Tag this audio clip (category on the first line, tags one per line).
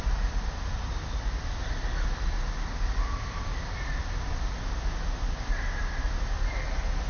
Soundscapes > Nature
meadow
nature
soundscape
raspberry-pi
natural-soundscape
phenological-recording
field-recording
alice-holt-forest